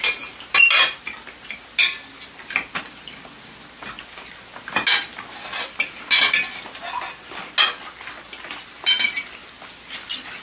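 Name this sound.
clinking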